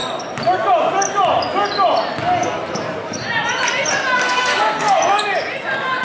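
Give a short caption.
A basketball bouncing on a hardwood gym floor during live play, mixed with indistinct shouts from players and spectators, all echoing in a large gymnasium.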